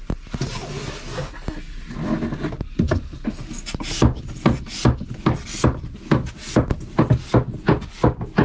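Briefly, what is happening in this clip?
Oily bilge sludge being pumped out through a suction hose: a rough slurping hiss.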